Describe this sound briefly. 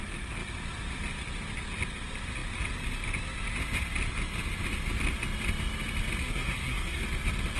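Suzuki V-Strom V-twin motorcycle at road speed, heard from the bike itself: a steady rush of wind over the engine's drone.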